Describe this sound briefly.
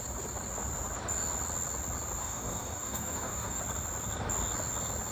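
Outdoor chorus of singing insects.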